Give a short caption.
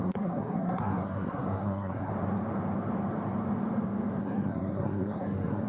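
Tram running through a tunnel, a steady rumble with a low hum.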